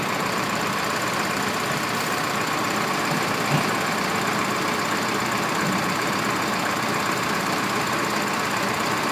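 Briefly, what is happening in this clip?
Truck's diesel engine running unevenly as it manoeuvres.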